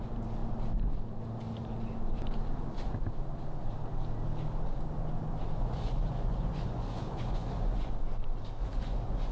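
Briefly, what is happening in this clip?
Handling noise from a bow-mounted camera shaking in a trembling hunter's hands: rubbing and small knocks loud on its microphone, over a steady low hum.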